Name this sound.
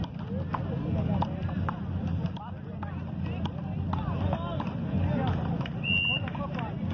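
voices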